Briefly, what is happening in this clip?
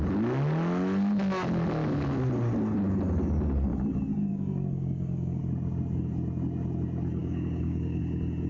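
Straight-piped 2003 Ford Focus ZX3's 2.0 DOHC four-cylinder engine, with its muffler and resonator cut off.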